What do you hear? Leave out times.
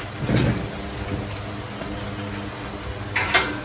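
A few scattered knocks and thuds from a young Arabian horse moving about in its stall, over a faint steady hum.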